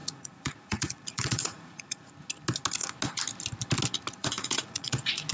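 Typing on a computer keyboard: quick runs of key clicks, with a short pause about one and a half seconds in.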